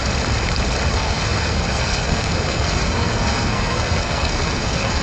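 Fountain water splashing and pouring steadily into its basin, with a low rumble underneath.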